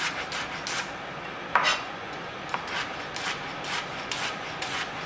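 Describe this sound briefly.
Kitchen knife slicing myoga ginger into thin rings on a cutting board.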